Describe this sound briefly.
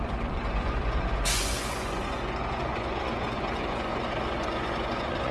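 Heavy diesel engine of a Scania G440 fire tanker running steadily.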